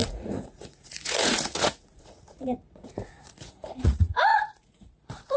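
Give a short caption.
Plastic wrap on a macaron box crinkling and tearing in a few short bursts as it is pulled off, between a child's short exclamations.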